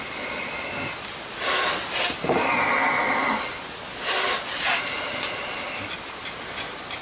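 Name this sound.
breathing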